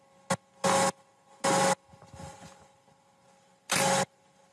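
Pneumatic brad nailer firing three times, driving brads into a red oak frame; each shot is a sharp snap with a short puff of air. A lighter click comes about half a second in.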